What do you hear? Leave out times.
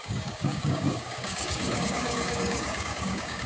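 HMT 1811 tractor's diesel engine chugging unevenly.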